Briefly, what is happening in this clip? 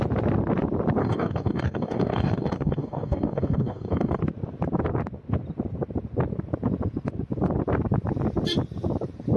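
Steady noise of a vehicle driving down a winding hill road, engine and road noise heard from on board.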